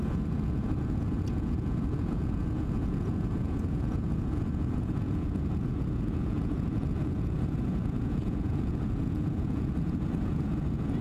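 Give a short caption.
Cabin noise of a Boeing 747-400 in flight after takeoff: engines and rushing air heard through the fuselage as a loud, even, deep rumble, with a faint steady hum above it.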